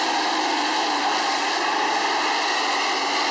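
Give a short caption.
Pulling semi truck's diesel engine at full throttle, dragging a weight-transfer sled.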